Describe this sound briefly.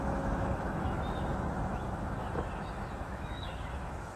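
Low, distant rumble of two Norfolk Southern diesel locomotives working hard with a heavy rock train, easing slightly in loudness, with a few short bird chirps over it.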